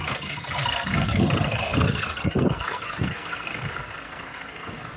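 City bus engine running as the bus pulls away from the stop alongside, the noise swelling and then fading after about three seconds, with irregular low thumps on the microphone.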